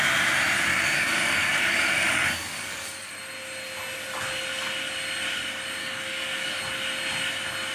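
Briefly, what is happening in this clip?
Canister vacuum cleaner running steadily as its floor nozzle is worked over a tiled floor.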